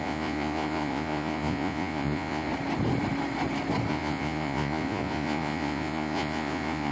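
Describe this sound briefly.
Caterpillar backhoe loader's diesel engine running steadily under load, driving a hydraulic crusher bucket. It has a steady hum and a continuous rattle of stone being broken down into gravel.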